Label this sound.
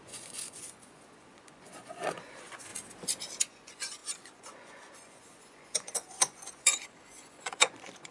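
metal handling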